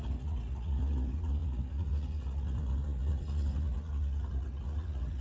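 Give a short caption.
Classic American muscle cars rolling slowly past in a line, their engines running with a steady low exhaust rumble.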